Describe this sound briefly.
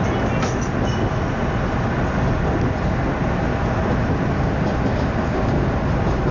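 MBTA Red Line subway car (01800 series) running on the track, heard from inside the rear cab: a steady rumble of wheels and traction motors as it pulls away from a station, with a few light clicks.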